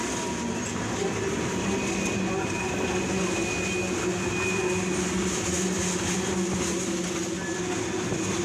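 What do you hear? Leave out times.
Freight train of loaded tank cars rolling past: a steady rumble of steel wheels on the rails with a continuous low drone underneath.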